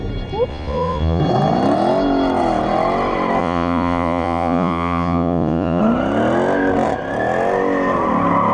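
A car doing donuts: the engine revs up and falls back over and over, about every two seconds, while the spinning rear tires squeal.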